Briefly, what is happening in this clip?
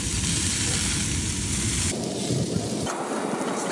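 Bacon-wrapped appetizers sizzling on the grates of a pellet grill: a steady hiss that changes abruptly in tone a few times.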